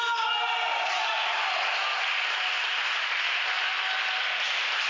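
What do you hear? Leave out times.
Table tennis ball clicking off bats and table in a short rally.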